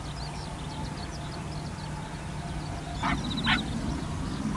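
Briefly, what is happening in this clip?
Outdoor ambience of an open grass field: small birds chirping and insects calling.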